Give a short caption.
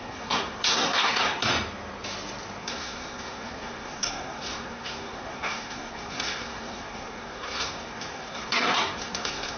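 Hand hammer striking red-hot steel on an anvil, each blow sharp with a short metallic ring. A few scattered strikes and clinks come first.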